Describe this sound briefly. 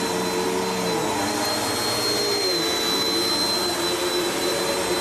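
Bissell PowerForce bagless upright vacuum cleaner running over a shaggy rug with a steady high whine.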